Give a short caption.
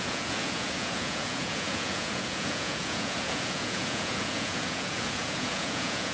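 Waterfall's white water pouring over rock ledges, a loud, steady, unbroken rush of water.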